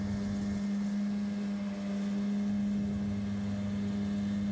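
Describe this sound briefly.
Krone BiG M 450 self-propelled mower conditioner running steadily while mowing, a constant droning hum of engine and cutting gear.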